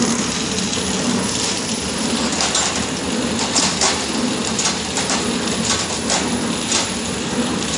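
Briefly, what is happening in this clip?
Horizontal flow-wrap packing machine running as it wraps remote controls in film, a steady mechanical clatter with frequent small clicks.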